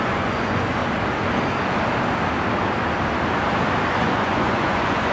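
Steady, even rushing noise on a metro platform with an Alstom AS-2002 train standing at it.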